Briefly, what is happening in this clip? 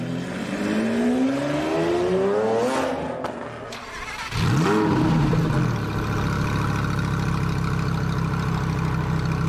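Lamborghini Aventador SVJ's V12 accelerating away.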